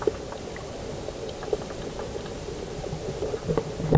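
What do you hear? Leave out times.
Muffled underwater sound heard through an SJ4000 action camera's waterproof housing: water surging around the camera in slow swells.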